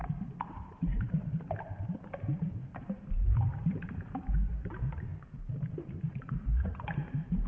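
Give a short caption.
Low, uneven rumbling and gurgling of water, with many short falling chirps, like bubbles, throughout.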